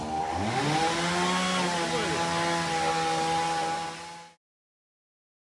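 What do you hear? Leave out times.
Case skid steer's engine revving up.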